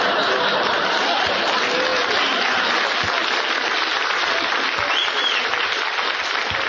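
Studio audience applauding steadily after a joke's punchline, heard through a band-limited old radio recording.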